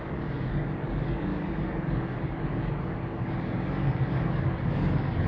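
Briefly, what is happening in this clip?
Small quad bike (ATV) engine running steadily and getting gradually louder as it comes closer.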